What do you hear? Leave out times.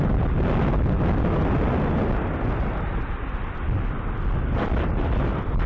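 Strong wind buffeting the camera microphone, loud and continuous, over the surf of a stormy sea washing up onto the sand.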